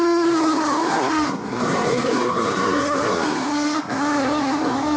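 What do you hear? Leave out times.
Rock bouncer buggy's engine revving hard under load as it climbs a steep, muddy hill, the revs rising and falling over and over.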